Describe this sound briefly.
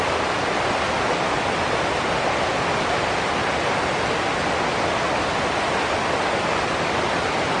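River water rushing over rocks in small rapids, a steady, unbroken rush.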